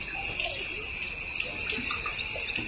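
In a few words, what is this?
insects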